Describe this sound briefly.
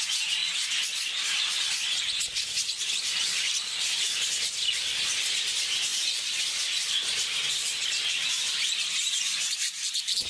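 Budgerigars chattering and warbling without a break, a busy scratchy stream of chirps.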